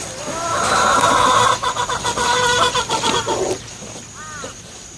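A chicken calling: one long call of about three seconds, followed by a few short calls.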